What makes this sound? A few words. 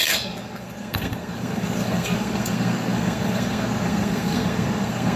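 handling noise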